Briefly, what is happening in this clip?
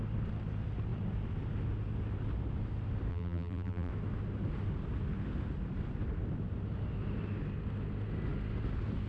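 Scooter engine running steadily through the ride, with wind rushing over the handlebar-mounted action camera's microphone.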